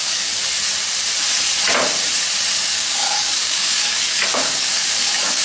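Mixed vegetables (mushrooms, peas, beans, carrot and onion) sizzling in a little oil and ghee in a nonstick pan as they are stirred with a plastic spatula. There is a steady hiss, with two brief louder spatula strokes, about two seconds in and again past four seconds.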